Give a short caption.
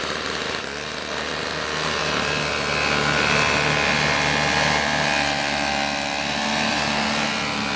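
Single-stage snowblower's small engine running steadily under load as it is pushed along, throwing snow.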